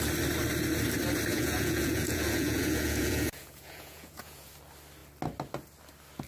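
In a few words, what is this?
outboard motor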